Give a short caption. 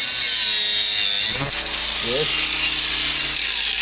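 Cordless angle grinder cutting through a steel reinforcing bar set in reinforced concrete, running continuously under load.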